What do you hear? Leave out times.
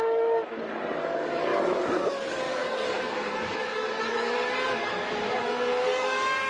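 Naturally aspirated V8 single-seater racing cars at full throttle on track.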